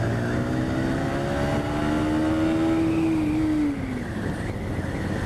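Motorcycle engine accelerating, its pitch rising steadily for about four seconds, then dropping away as the throttle eases, over steady wind and road noise.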